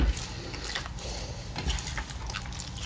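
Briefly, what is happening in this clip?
Glossy slime packed with foam beads being kneaded, pressed and stretched by hand, giving irregular sticky clicks and pops.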